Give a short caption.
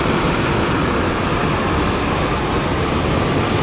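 City street traffic noise, with double-deck buses and other vehicles passing.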